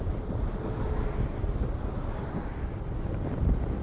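Wind buffeting the microphone on a moving motorcycle, a rough low rumble of riding noise, with a heavier low thump a little before the end.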